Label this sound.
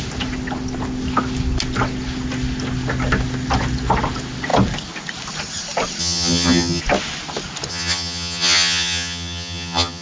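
boat motor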